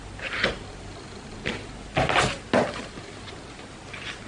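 Paperback books being handled: a handful of short knocks and rustles as they are picked up and put down, the loudest cluster a little after two seconds in.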